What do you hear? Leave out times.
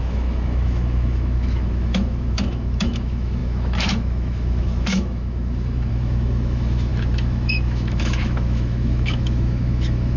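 MB Trac 1600's six-cylinder turbo diesel running steadily under way, heard from inside the cab with the roof hatch open.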